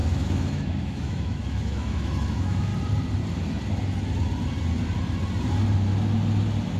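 Monster truck engine running steadily at low revs, a loud low rumble that swells slightly about three-quarters of the way through.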